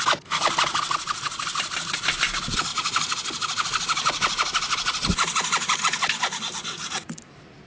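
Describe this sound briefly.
A few light knocks.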